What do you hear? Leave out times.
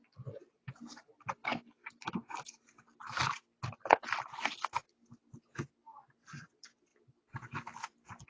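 Trading cards and their packaging being handled: crinkling wrapper and paper noise and small clicks of cards and cardboard, in short irregular bursts.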